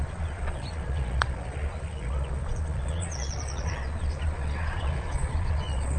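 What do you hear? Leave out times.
Small birds chirping now and then over a faint, steady low rumble.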